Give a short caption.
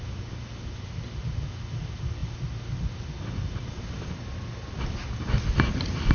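Steady low hum of studio room noise under faint handling sounds from oil painting with a small brush.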